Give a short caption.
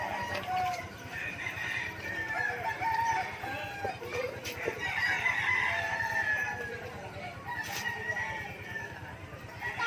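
Chickens clucking and calling throughout, with occasional light clicks as metal motor parts are handled.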